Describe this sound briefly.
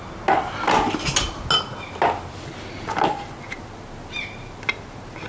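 A string of sharp metallic clicks and clunks at uneven spacing, about nine in all, from the shift rod linkage of a Suzuki DT 9.9 outboard being worked by hand as its gears are tried.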